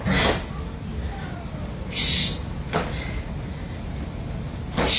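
A person exhaling hard in short, hissing breaths, about five of them spread across a few seconds, from exertion while doing dumbbell renegade rows in a high plank.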